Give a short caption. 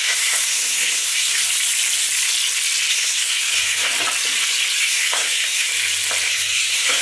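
Chicken pieces sizzling steadily in hot olive oil in a heavy pot as they are sealed and lightly browned, with now and then the brief scrape or knock of a spoon against the pot as pieces are turned and lifted out.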